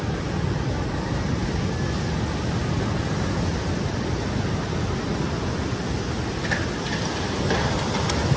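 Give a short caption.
Tsunami surge water rushing ashore in a loud, steady rush, mixed with wind noise.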